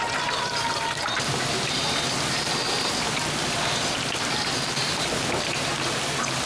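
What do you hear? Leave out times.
Food deep-frying in hot oil.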